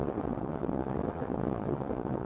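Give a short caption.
A motorcycle being ridden at road speed.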